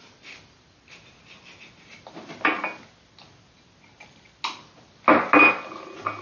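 Ceramic cup knocking and clinking against a stone countertop as a small child lifts it to take a mouthful of rinse water and sets it back down. There are a few separate knocks, the loudest near the end.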